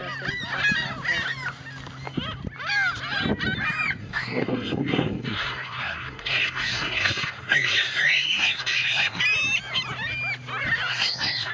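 A flock of gulls calling, many short arching squawks overlapping one another and growing denser in the second half.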